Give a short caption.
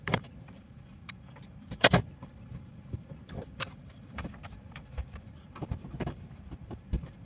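Electrical wiring work in a steel breaker panel: scattered small metallic clicks and taps and the rustle of stiff insulated conductors being bent and pushed into place.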